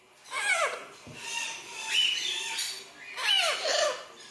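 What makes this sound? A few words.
parrot chick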